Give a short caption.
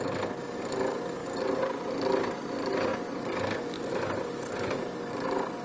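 Abene horizontal milling machine taking a cut with an arbor-mounted side-milling cutter in a steel broach bushing.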